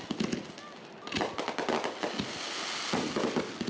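Aerial fireworks going off: a rapid, irregular series of bangs and crackles from bursting shells.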